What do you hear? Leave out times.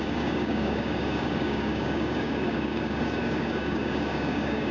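Cabin noise of an Airbus A319 in flight: a steady drone of jet engines and rushing air, with a few constant tones running through it.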